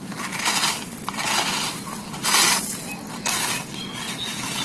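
Gravel crunching and scraping in about four short bursts as a plastic stick is drawn through it to write letters, with feet shifting on the gravel.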